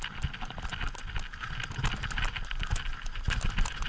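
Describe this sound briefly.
Mountain bike clattering and rattling over a rough, rocky trail on a fast descent: dense, irregular jolts and knocks from the frame, chain and suspension, with a steady higher hum underneath.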